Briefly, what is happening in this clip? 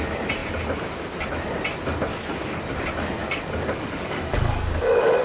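A train running on rails.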